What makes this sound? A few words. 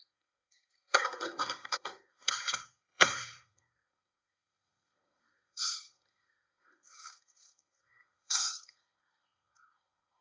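cooking utensils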